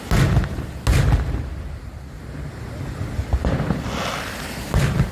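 Aerial firework shells bursting: four sharp bangs, each with a short rumbling tail, the loudest a little over half a second in. A brief hiss follows the third bang.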